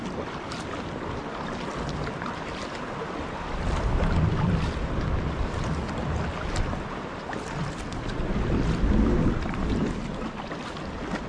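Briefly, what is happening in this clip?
Water splashing and lapping around a sea kayak as it is paddled over calm sea.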